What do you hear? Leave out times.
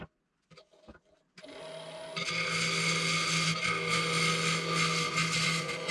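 Wood lathe running with a red cedar bowl blank being worked: a steady motor hum under rasping against the wood.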